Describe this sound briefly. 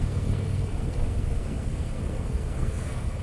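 Touring motorcycle engine running at road speed, a steady low hum whose note swells several times as the throttle is opened and eased.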